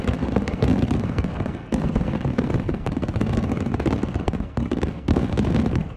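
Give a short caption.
Aerial fireworks bursting in a dense, unbroken barrage, one sharp bang tumbling over the next with no pause between them.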